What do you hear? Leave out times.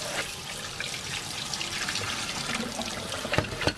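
Kitchen tap running into a bowl of mussels in a stainless steel sink while hands rinse and rub them, the shells clacking now and then against each other and the bowl.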